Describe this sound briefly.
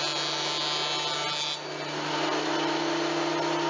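Benchtop thickness planer running steadily.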